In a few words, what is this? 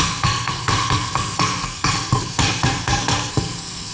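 spatula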